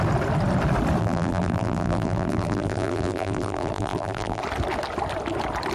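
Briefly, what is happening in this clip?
Mountain stream water rushing over a pebble bed, heard from a camera held underwater in the current.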